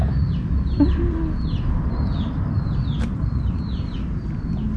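A bird repeats a short, high, falling call about twice a second, over a steady low rumble.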